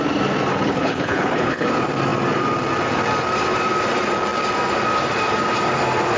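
Aérospatiale Gazelle helicopter flying a display manoeuvre overhead: a steady turbine and rotor sound with a faint high whine.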